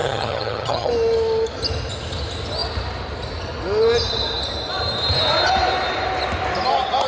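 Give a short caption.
Basketball game in a gym hall: a ball bouncing on the hardwood court, short sneaker squeaks from players running and cutting, and players and spectators calling out, all echoing in the large hall.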